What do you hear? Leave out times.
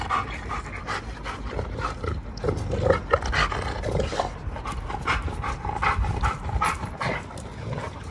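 Two giant schnauzers wrestling, growling in repeated low bouts and panting heavily, with short sharp scuffling and snapping noises.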